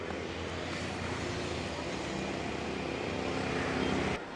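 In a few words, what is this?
vehicle engine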